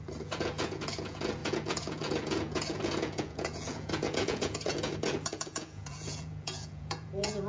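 A metal spoon scraping and knocking against a pan while stir-frying rice: a quick, irregular clatter over a steady low hum.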